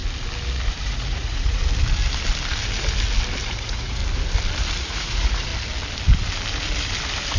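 Steady hiss of splashing water from ground-level fountain jets hitting paving. Wind buffets the microphone in low rumbles, stronger near the end.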